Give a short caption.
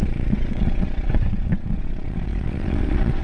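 Dirt bike engine running under way.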